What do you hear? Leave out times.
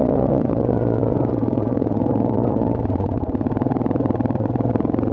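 Yamaha Grizzly ATV engine running on a rough dirt trail.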